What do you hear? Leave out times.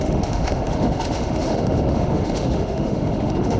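Steady rushing noise of a Catrike 700 recumbent trike riding at speed on pavement: wind on the microphone and tyre noise on the road, with a faint steady hum.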